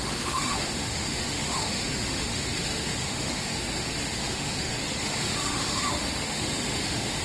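Steady rushing wind noise on the microphone, uneven at the low end.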